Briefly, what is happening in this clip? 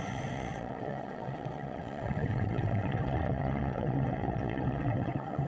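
Scuba regulator breathing heard underwater.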